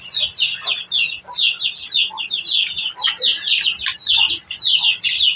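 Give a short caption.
Domestic chickens calling.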